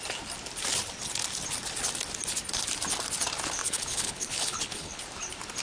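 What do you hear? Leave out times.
Arenga pinnata leaf strips rustling and crackling in quick irregular clicks as they are woven by hand into a mat.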